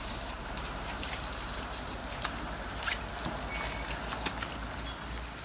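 Garden hose spraying water onto a car's body, a steady hiss of water with splashing and dripping.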